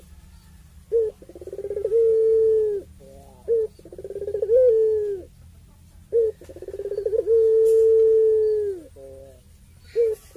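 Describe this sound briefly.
Puter pelung, a domestic collared dove bred for a long voice, cooing.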